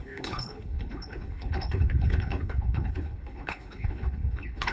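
Irregular sharp metal clicks and clanks of a high-lift ratchet-bar jack being worked under a wooden shed frame, over a low rumble.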